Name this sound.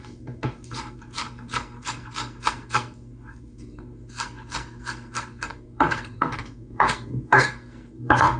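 knife chopping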